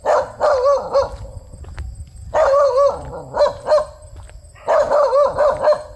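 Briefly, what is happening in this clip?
A dog barking repeatedly in quick runs of several barks.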